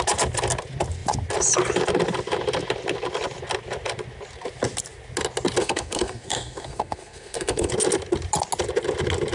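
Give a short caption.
Irregular light clicks, rattles and knocks of plastic dashboard trim on a Toyota Prius being handled and unclipped by hand.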